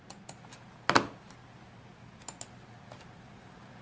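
A handful of separate clicks on a computer keyboard, with one louder double knock about a second in.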